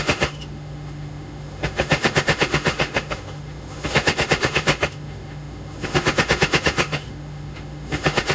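Mechanical power hammer striking hot car-axle steel as it is drawn out, in five quick runs of about ten blows a second with short pauses between, over the steady hum of the hammer's motor. The footage is sped up, so the blows come faster than the hammer really runs.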